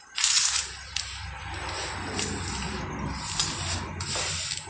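A hand mixing a dry stuffing of grated coconut, roasted gram flour and crushed peanuts on a steel plate: a soft rustling and scraping of fingers through the crumbly mixture against the metal, loudest about half a second in.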